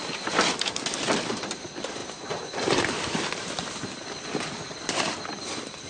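Footsteps crunching and rustling through dry leaf litter and undergrowth, irregular, with a faint steady high whine behind them.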